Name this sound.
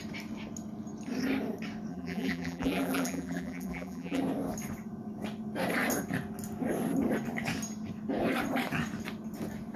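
dog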